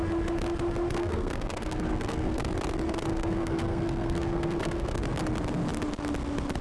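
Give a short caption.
Kawasaki Z800 motorcycle's inline-four engine pulling hard in third gear.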